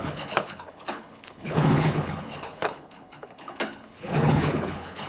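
Recoil starter pulled three times, each pull spinning the 1980 Arctic Cat El Tigre 5000's two-cylinder two-stroke engine over briefly with its spark plugs out, for a spark test after fitting a new CDI. Sharp clicks come between the pulls.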